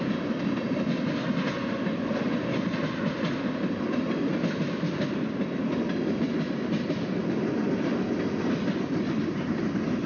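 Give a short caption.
CSX manifest freight train's cars rolling past, steel wheels running steadily on the rails with a continuous clatter.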